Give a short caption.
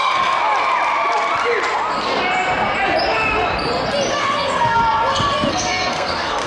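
Basketball game in a gym: sneakers squeaking on the court in quick short chirps, the ball bouncing, and spectators talking and calling out.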